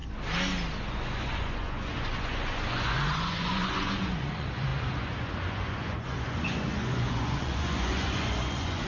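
Car engine revving up and easing off several times as the car is driven, over steady road and tyre noise.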